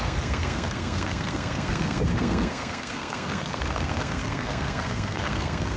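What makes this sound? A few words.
rain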